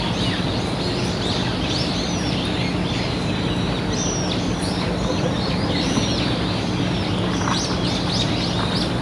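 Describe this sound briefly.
Many small birds chirping and twittering without a break.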